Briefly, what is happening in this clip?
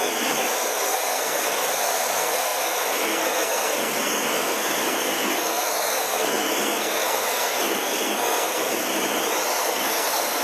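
Steady rush of jet engine and airflow noise inside the cockpit of a Canadair CT-114 Tutor jet, its single J85 turbojet running at an even pitch and level.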